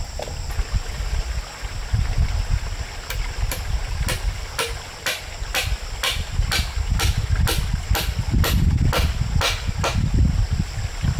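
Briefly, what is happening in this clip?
Hammer striking a wooden bridge plank.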